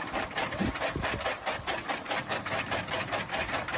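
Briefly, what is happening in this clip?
Electric chaff cutter chopping green fodder.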